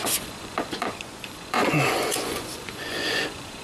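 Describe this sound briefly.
Scattered light clicks and ticks from a torque wrench and its ratchet on the cylinder head bolts as they are brought to final torque.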